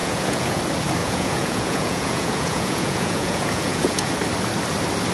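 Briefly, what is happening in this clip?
Water rushing steadily through a breach opened in a beaver dam, spilling as a small waterfall into a churning pool below.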